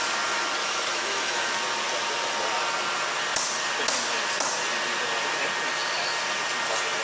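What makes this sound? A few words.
mallet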